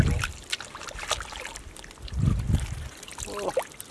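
Small splashes and trickling of shallow muddy water, broken by scattered short clicks and two low thuds, one at the start and one about two and a half seconds in.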